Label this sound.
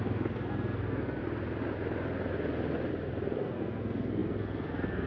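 tiltrotor aircraft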